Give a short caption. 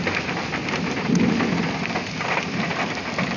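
Heavy thunderstorm rain falling steadily, with many sharp ticks of drops striking close by and a few low rumbles.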